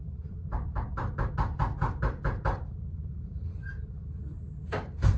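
Rapid knocking on a wooden front door, heard from inside the room: about ten quick knocks at roughly five a second. About two seconds later come two louder sharp clacks as the door's knob and latch are worked to open it.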